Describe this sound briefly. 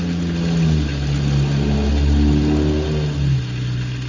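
Milling machine running a 4-flute end mill that side-cuts the edge of a quarter-inch steel plate, with a steady whine underneath.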